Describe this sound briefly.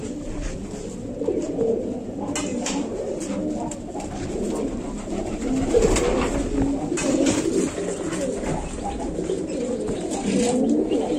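Pigeons cooing over and over, several calls overlapping, with a few faint knocks now and then.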